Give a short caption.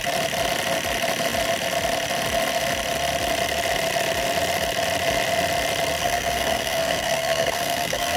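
Homemade PolarStar HPA-powered M134D minigun firing one long continuous burst.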